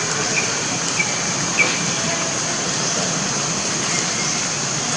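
Outdoor ambience: a steady high-pitched hiss, with four short high chirps in the first two seconds.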